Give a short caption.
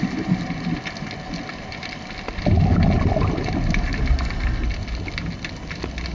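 Scuba diver breathing through a regulator underwater.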